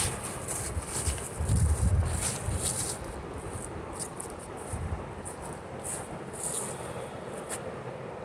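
Footsteps crunching through dry fallen leaves, about one or two steps a second, which stop near the end. A steady rush of background noise sits under them.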